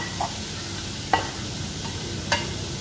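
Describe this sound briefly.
Hot coconut oil in a steel pan, left over from frying, giving a faint sizzle with a few sharp clicks at irregular intervals.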